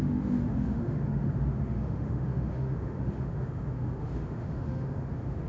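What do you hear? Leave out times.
A steady low rumble with a faint low hum, of the kind a running engine makes.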